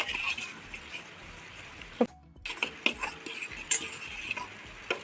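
Fork beating raw eggs in a stainless steel bowl, clinking and scraping against the metal in irregular taps, with a short gap about two seconds in.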